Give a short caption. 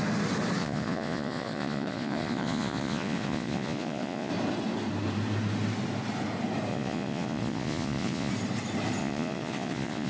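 Double-stack intermodal freight well cars rolling past at close range: a steady rumble of wheels on rail.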